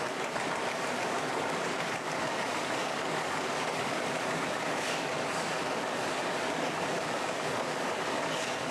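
Printing press running: a steady mechanical clatter.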